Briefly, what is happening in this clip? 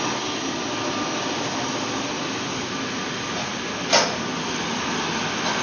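Jet engines of a Boeing 757-200 running as the airliner rolls slowly along the runway.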